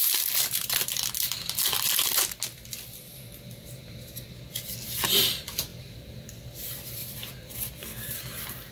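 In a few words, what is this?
foil wrapper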